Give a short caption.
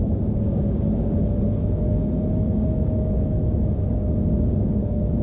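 Cabin noise inside an Embraer E175 on descent: a steady rush of air and low rumble from the GE CF34 turbofans.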